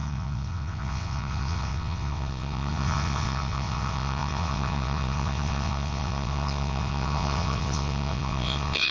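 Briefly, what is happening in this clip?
Truck engine running steadily with an even low drone.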